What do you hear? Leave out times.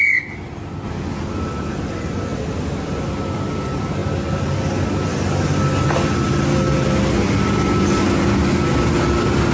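Steady running noise of a moving vehicle.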